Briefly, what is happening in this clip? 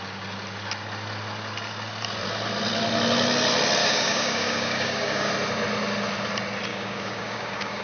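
Road traffic on a rural highway.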